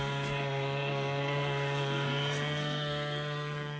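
Small two-stroke glow-fuel nitro engine of a Tamiya TNS-B RC car, running at high revs with a steady buzzing pitch that creeps up slightly and eases off a little near the end. The engine is still being broken in and is not yet tuned.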